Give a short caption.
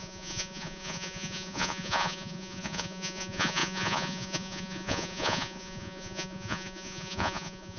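Hands crumbling dusty lumps of reused cement into a basin of water: irregular sharp crunches and crackles as the lumps break apart and pieces drop into the water.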